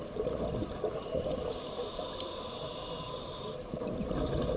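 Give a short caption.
Scuba regulator breathing underwater.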